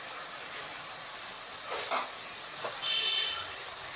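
Onions, garlic and spices sizzling steadily in hot oil in a wok. A metal spatula knocks once against the pan about two seconds in.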